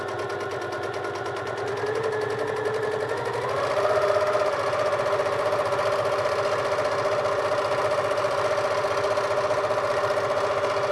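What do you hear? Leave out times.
Janome 1600P high-speed straight-stitch sewing machine running continuously while stitching free-motion through cotton.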